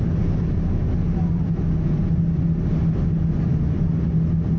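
Boeing 787-10 airliner cabin in flight: a steady roar of the jet engines and airflow heard from a window seat over the wing, with a constant low hum underneath.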